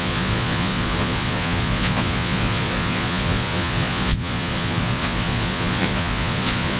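Steady hiss of water, with a few sharp clicks scattered through it, one much louder than the rest about four seconds in.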